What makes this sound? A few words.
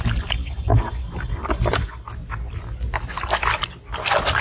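fish splashing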